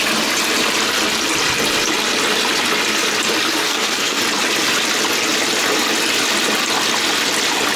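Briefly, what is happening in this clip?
Small decorative rock fountain running, water trickling and splashing steadily down its tiers into the basin.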